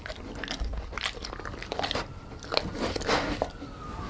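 German Shepherd chewing and working its mouth over food crumbs on a tabletop, a scatter of small crunches and wet mouth clicks.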